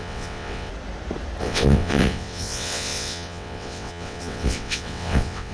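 Car keys jangling as someone climbs into a car's driver seat, with two heavy thumps close together about one and a half seconds in and a few lighter knocks later.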